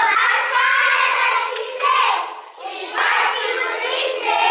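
Several children's high voices together, dropping away briefly about two and a half seconds in.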